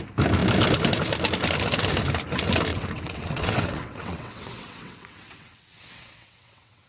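PEX tubing dragged into ribbed black corrugated conduit, a loud rapid rattling scrape with a vehicle engine behind it. It starts just after a knock, stays loud for about four seconds, then fades away.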